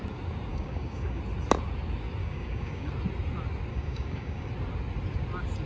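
A single sharp click of a putter striking a golf ball, a little under two seconds in, over a steady low outdoor rumble.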